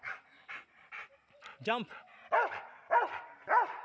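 Rottweiler barking, about four loud barks roughly half a second apart in the second half, after softer huffs in the first half.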